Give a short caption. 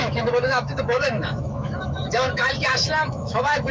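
Voices talking inside a moving bus or truck, over the steady low drone of its engine and road noise.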